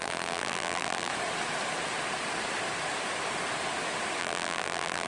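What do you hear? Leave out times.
Shallow mountain stream rushing over rocks, a steady even wash of water.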